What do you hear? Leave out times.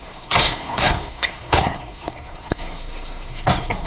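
Cooked spinach being tipped into a pot of stew over a faint steady sizzle.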